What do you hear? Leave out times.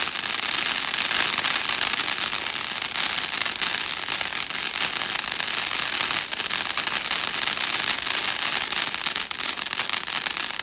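TNT Wild Side fountain firework spraying: a steady hiss packed with rapid crackling from the glittering stars.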